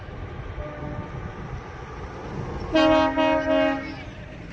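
A truck's air horn sounding a multi-note chord in three quick blasts about two and a half seconds in, over a low engine rumble.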